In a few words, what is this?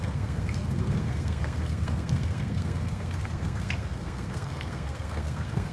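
thunderstorm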